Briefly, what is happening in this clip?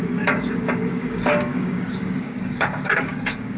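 Irregular light metallic clicks and taps as an engine's rocker arm is worked by hand against its valve stem while the tappet clearance is set, over a steady low hum.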